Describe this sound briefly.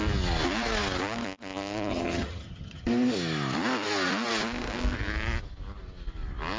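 Motocross dirt bike engine revving hard and dropping off again and again as it is ridden over jumps and through rough ground. The sound comes from shots cut together.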